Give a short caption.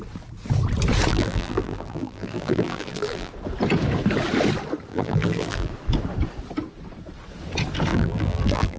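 Wind and water noise around a jet ski on the sea, coming in uneven gusts and splashes with no steady engine note.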